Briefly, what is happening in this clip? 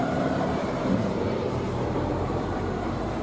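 Diesel engine of a truck-mounted concrete pump running, a steady rumble with street noise around it.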